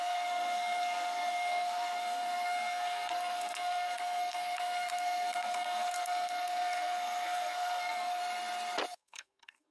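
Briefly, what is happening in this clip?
A machine motor in a woodworking shop running with a steady whine at one pitch, under light wooden clicks and knocks as pine boards are set down and shifted on a saw table.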